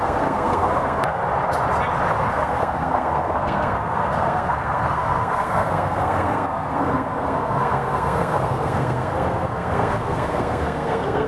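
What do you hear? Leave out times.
Steady highway traffic noise from multi-lane traffic.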